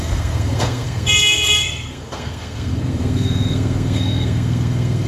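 Low, steady rumble of engine traffic with a short, high-pitched vehicle horn toot about a second in.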